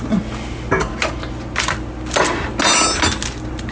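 Stainless steel stand-mixer parts being handled: a few light metal clicks and knocks, then a loud metallic clatter with a short ringing about two and a half seconds in.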